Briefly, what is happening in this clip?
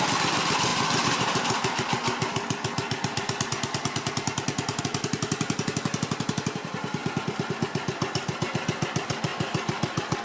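Old Gravely walk-behind tractor's engine running steadily under load, with a sickle bar mower on the front, its firing strokes fast and even.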